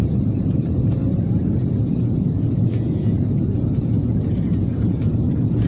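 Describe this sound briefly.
Steady low rumble of engine and airflow noise inside the cabin of an Airbus A330-200 airliner on approach to landing.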